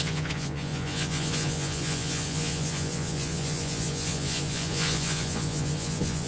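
Crumpled tissue rubbed back and forth over an ink-stamped paper tag: a continuous soft scratchy rubbing of paper on paper, blending and smudging the ink, over a steady low hum.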